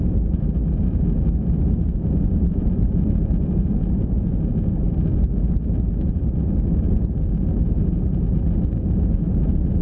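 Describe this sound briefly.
Steady, loud rumble of jet engines and rushing air inside a jet airliner's cabin, heard from a window seat over the wing as the plane travels fast along the runway.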